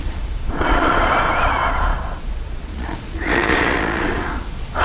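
Three long, close-up breaths blown out onto the camera lens to fog it; the third is the loudest.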